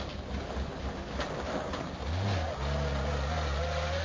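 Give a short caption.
Old rally truck racing past on a gravel road: engine running hard over a noisy wash of tyres on gravel.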